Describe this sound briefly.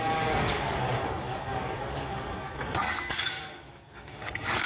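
Kral Puncher Empire .22 PCP bullpup air rifle being shot and cycled during a five-shot group: a string of sharp clicks and clacks.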